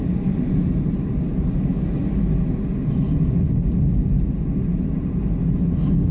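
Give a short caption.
A car on the move: steady, low rumble of engine and road noise.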